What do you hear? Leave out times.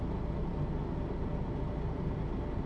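Diesel engine of a MAN NG 323 articulated city bus running steadily at an even engine speed, heard from inside the bus.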